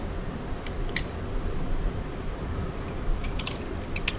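Computer keyboard keystrokes clicking: a few scattered key presses, then a quick run of typing near the end, as a Bangla label is typed in.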